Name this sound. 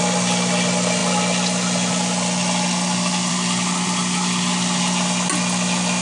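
hum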